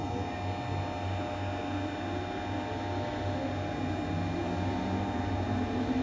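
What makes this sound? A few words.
metro train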